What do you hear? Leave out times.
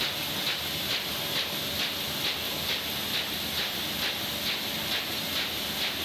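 MBO paper folding machine running, with a steady loud hiss and a fast, even rhythmic clatter as sheets are fed and folded, over a low steady hum.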